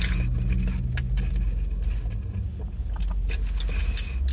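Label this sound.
eating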